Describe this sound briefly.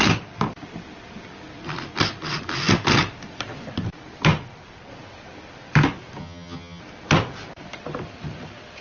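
Corded electric drill driving small screws into a metal hinge on pine boards, its motor running in short spurts with clicks and rattles from the screw and hinge. Later come several single sharp knocks of the wooden boards being handled and set on the bench.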